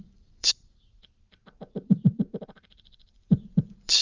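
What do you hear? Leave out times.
Looped beatbox-style vocal percussion played back from the LoopTree looper app, chopped into rapid stuttering repeats by its beat repeat and run through a filter.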